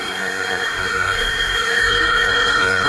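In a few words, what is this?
RC helicopter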